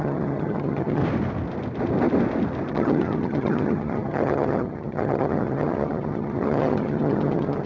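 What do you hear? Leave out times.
Continuous battle gunfire.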